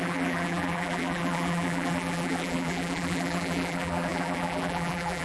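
Steady, unbroken wash of city road traffic, with a low engine hum underneath.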